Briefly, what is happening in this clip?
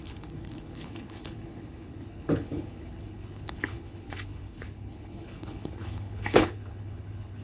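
Steady low hum of a shop's room tone, with a few sharp clicks and knocks from handling plastic-windowed toy packaging and the phone.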